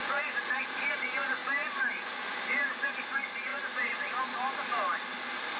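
A distant station's voice coming in over an 11-meter CB radio through a steady wash of static: a long-distance skip signal from New Zealand, thin and narrow in tone, the words mostly buried in the noise. It cuts off suddenly near the end as the transmission drops.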